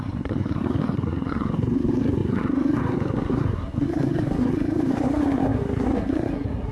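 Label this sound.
dirt bike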